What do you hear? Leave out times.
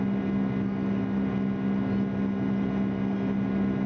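Jet airliner cabin drone during the climb after takeoff: a steady engine hum with a strong low tone.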